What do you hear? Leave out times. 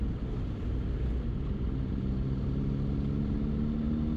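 Motorcycle engine running on the road over a constant low rumble.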